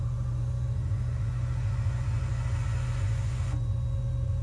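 Compressed air hissing through a steam locomotive's power reverse unit as it is exercised on shop air. The hiss swells and cuts off sharply near the end, over a steady low machine hum that is the loudest sound throughout.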